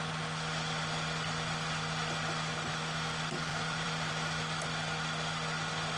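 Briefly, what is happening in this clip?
A steady electric hum and whir, with a few faint light clicks from an Allen key turning the screws that fasten the extruder's motor mount.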